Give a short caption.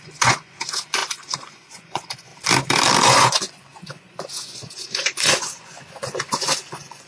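A mail envelope being torn open and its packaging handled: irregular crinkling, rustling and ripping.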